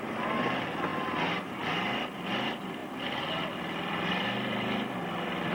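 Engines of four-cylinder demolition derby cars revving hard, several at once, the pitch surging up and falling back again and again.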